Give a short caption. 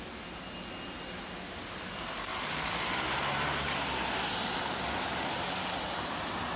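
Articulated electric tram running close by along its street track.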